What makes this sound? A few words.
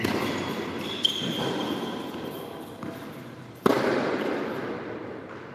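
bang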